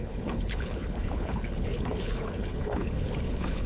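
Footsteps knocking on wooden dock planks at a walking pace, about one step every two-thirds of a second, over a steady low rumble of wind on the microphone.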